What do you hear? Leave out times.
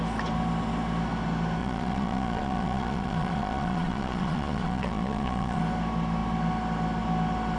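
Kubota B2650 tractor's three-cylinder diesel running steadily as it powers the BH77 backhoe, with a higher whine that drops out and comes back as the boom, bucket and thumb are worked.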